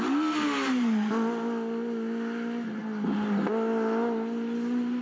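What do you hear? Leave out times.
Honda Civic Type R rally car's engine driven hard at high revs, its pitch dipping and climbing again and again with gear changes and lifts off the throttle.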